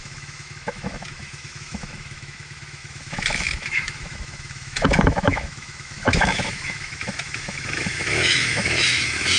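Dirt bike engine running at idle, with short loud bursts about three and a half, five and six and a half seconds in, and a louder spell near the end.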